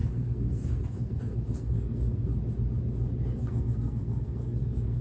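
Wax crayon scratching across drawing paper in a run of quick, short shading strokes, over a steady low hum.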